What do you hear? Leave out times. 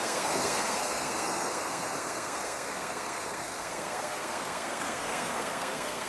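Sea surf washing on a sandy beach, a steady hiss of waves.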